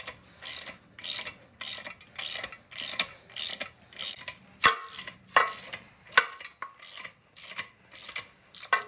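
Hand socket ratchet clicking in quick repeated strokes, about two or three a second, as it turns the forcing bolt of a three-jaw harmonic balancer puller to draw the crank pulley off a GM 6.0 V8. Two sharper clacks stand out about midway.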